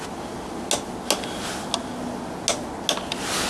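Click-type torque wrench clicking as the air filter element screws reach the set torque of 7.5 N·m: five sharp clicks, the later ones in pairs about half a second apart.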